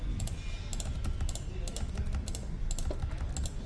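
Typing on a computer keyboard: short key clicks in quick, irregular runs, over a low steady hum.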